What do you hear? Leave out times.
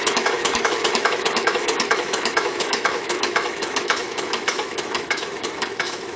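A Listeroid single-cylinder diesel engine winding down after being shut off. Its rhythmic beat slowly spaces out and grows quieter as the flywheels coast.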